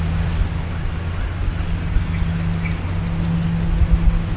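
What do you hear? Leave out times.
Crickets chirping faintly.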